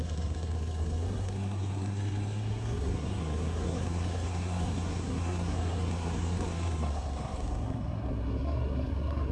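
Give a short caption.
ATV engine running, its low tone stepping up and down with the throttle.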